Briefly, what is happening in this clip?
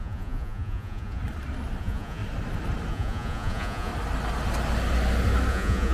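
A Ford F-150 pickup truck driving slowly past close by.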